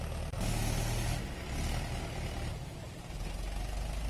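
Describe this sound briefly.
Mahindra 575 DI tractor's four-cylinder diesel engine running as it hauls a trolley loaded with soil, its loudness rising and falling.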